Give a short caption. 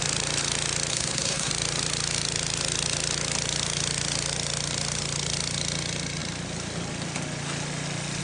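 Two-stage snow blower's small gasoline engine running steadily while clearing snow.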